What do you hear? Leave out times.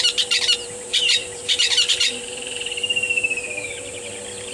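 Wild birds calling.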